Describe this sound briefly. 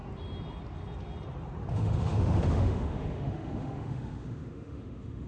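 Road traffic noise.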